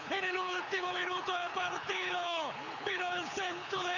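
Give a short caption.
A Spanish-language football commentator's goal cry.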